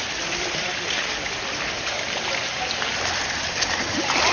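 Swimming-pool water splashing and washing as a swimmer does backstroke arm strokes, an even steady wash with a few sharper splashes near the end.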